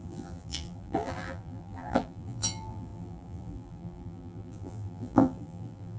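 Small knocks and clinks of a ruler, a pen and a glass cup being moved on a desk: scattered light taps, one short ringing clink a little under three seconds in, and the loudest knock about five and a half seconds in.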